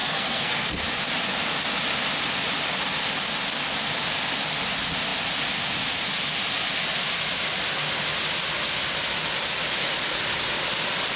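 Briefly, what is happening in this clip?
Torrential rain driven by strong downburst winds: a loud, steady rush of downpour, with wind buffeting the microphone.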